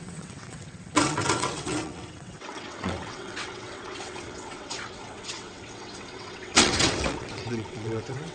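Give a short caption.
Metal folding table and stall furniture being handled and set down.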